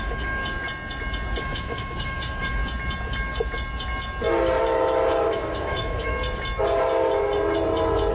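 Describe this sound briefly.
Amtrak passenger locomotive horn blowing for the grade crossing: one long blast.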